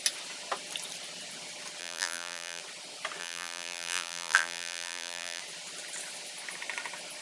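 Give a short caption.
Scattered light clicks and knocks of coffee brewing gear (glass carafe, dripper, metal filter, cups) being handled and set down on a table.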